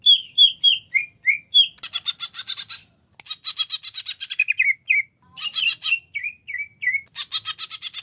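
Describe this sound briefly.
Cucak ijo (green leafbird) singing loudly in a long run of varied phrases: clear held whistles, fast trills and quick chattering notes.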